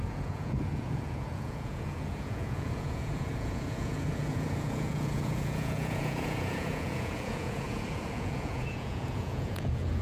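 Road noise inside a moving car's cabin: a steady low rumble of tyres and engine while the car drives along a highway.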